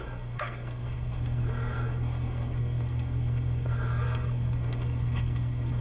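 Small clicks and ticks of wires being handled and routed inside a Drake AC-4 power supply's metal chassis, with one sharp click about half a second in, over a steady low hum.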